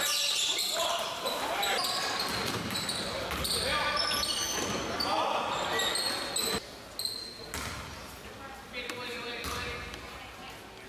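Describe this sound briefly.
Basketball game sound in a large gym that echoes: indistinct voices of players and spectators, with a ball bouncing and knocking on the hardwood floor.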